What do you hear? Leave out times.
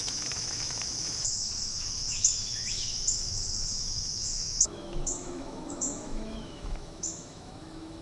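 Woodland ambience with birds calling: scattered short high chirps.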